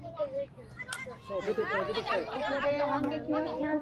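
Children's voices shouting and calling out across a football pitch, several at once, some calls held for a second or so. A single sharp knock comes about a second in.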